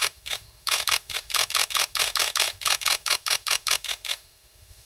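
Camera shutter firing in rapid bursts, about five frames a second: a short burst, a brief pause, then a longer run of about three and a half seconds.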